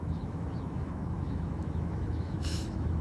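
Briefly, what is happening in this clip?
Steady low outdoor rumble.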